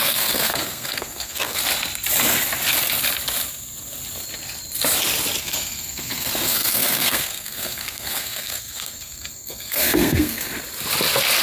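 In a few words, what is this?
branches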